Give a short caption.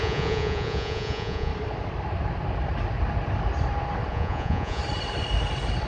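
Train rolling through with a steady rumble and squealing wheels.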